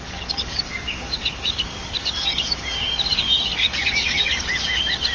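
Recorded birdsong: several birds chirping and trilling, joined about three and a half seconds in by one bird repeating a looping call about four times a second, over a low steady hum.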